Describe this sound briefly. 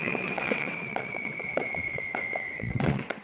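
Aerial fireworks going off: a string of sharp bangs and crackling reports from bursting shells.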